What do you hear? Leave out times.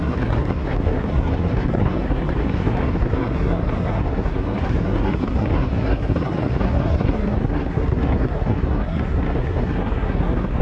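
Steady wind rush over the microphone of a motorcycle on the move, with the bike's engine and road noise running underneath as a faint whine.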